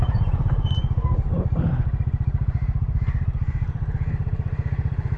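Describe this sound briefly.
Small motorcycle engine running steadily at riding speed, heard from on the bike, with a steady low drone.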